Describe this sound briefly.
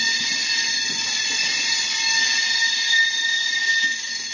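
Passenger train's wheels squealing on the rails, a steady high-pitched squeal as the train moves.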